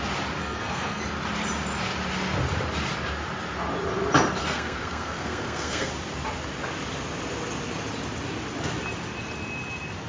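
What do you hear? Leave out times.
Tyre-shop workshop noise: scattered knocks and clanks of tyres, wheels and tools over a steady background rumble.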